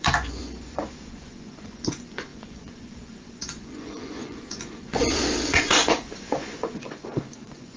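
Irregular clicks from a computer keyboard at the desk, spaced out, with a brief rustle about five seconds in followed by a louder cluster of clicks.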